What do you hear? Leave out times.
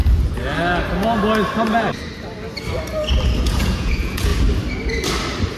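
Badminton rally in a large, echoing sports hall: sharp racket strikes on the shuttlecock at irregular intervals, with players' shoes on the court.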